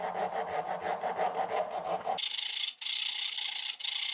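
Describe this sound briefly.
Round file scraping back and forth across an ash wood knife handle clamped in a vise, stroke after stroke, shaping the handle.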